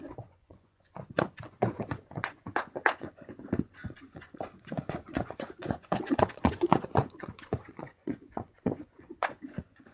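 Loose horse trotting and loping around a dirt round pen: irregular hoofbeats and sharp knocks, with no steady rhythm.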